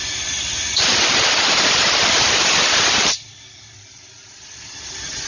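Live steam from a coal-fired fire-tube boiler blasting out of its half-inch engine-outlet valve, a loud hiss that starts abruptly, lasts about two and a half seconds and cuts off suddenly as the valve is shut. The boiler's steam blower hisses and hums steadily underneath; it dips after the blast and then comes back.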